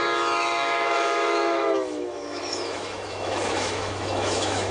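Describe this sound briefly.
Commuter train air horns sounding in a series of separate blasts, some long and some short, over the low hum of diesel locomotives and the rumble and wheel clatter of passing trains.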